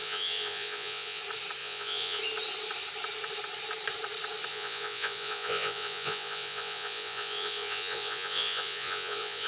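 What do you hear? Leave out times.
Steady forest background hiss with short, high, thin bird calls several times.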